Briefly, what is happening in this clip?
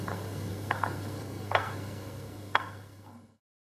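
A few light taps and rustles of fingers working a dough ball in a small ceramic bowl of flaked almonds, over a steady low hum.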